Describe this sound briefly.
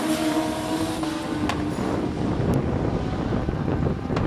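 Drag-racing motorcycles running hard down the strip.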